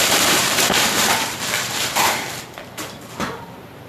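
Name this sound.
plastic bag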